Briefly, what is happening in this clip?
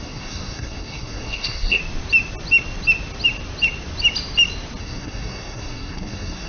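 A bird calling.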